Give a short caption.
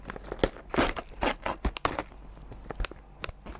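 Crinkly snack packaging being handled close to a clip-on lavalier microphone.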